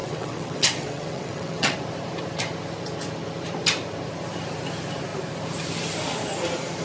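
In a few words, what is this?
woodworking machine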